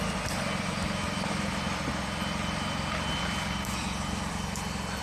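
Off-road 4x4's engine running steadily at low revs, with no revving.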